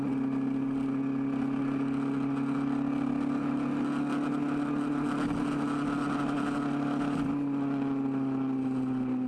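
Kawasaki Z1000R's inline-four engine running steadily at highway cruising speed, its pitch easing slightly about seven and a half seconds in.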